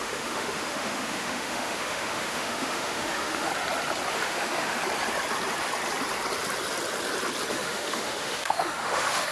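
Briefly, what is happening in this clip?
Shallow creek water running over rocks in a steady rush.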